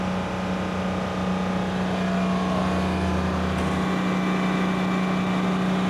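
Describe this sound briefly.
A steady machine drone holding one constant low pitch.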